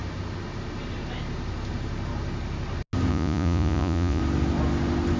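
Alexander Dennis Enviro400 double-decker bus heard from inside, its engine and drivetrain running on the move. After a brief dropout about two and a half seconds in, it is louder, with a steady whine that rises slightly as the bus picks up speed, then stops near the end.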